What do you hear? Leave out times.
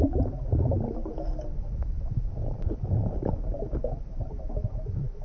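Muffled underwater gurgling and low rumbling.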